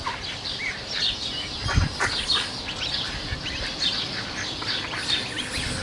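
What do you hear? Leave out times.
A flock of domestic ducks and geese with ducklings, calling with a steady stream of short, high peeps and chirps.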